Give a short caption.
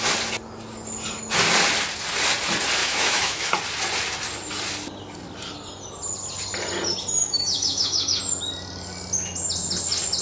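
Food preparation on a wooden cutting board: a knife cutting through a tomato, tomato crushed by hand over a bowl.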